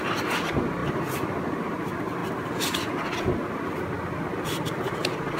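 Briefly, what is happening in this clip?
Loose sheets of drawing paper being handled and turned over, giving soft rustles and brief scrapes several times.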